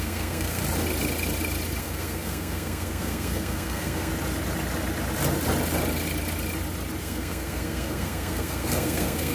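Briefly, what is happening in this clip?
Tractor-driven Dashmesh paddy thresher running steadily: a low engine drone with the threshing drum whirring.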